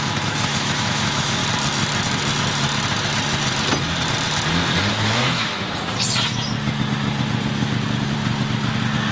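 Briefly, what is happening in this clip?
Snowmobile engine running.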